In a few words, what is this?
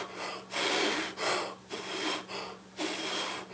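blowing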